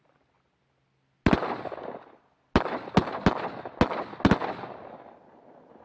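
Shotgun blasts during a duck hunt: a single shot, then about a second later five more in quick succession. Each shot trails off in a long echo.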